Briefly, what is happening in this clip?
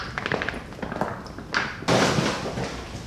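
Handling the cut-open plastic wrapper of a pack of raw baby back ribs: scattered taps, knocks and crinkles, with a few footsteps on a tile floor.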